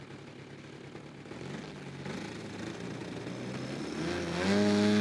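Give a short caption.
Radio-controlled model aircraft engine running, growing louder.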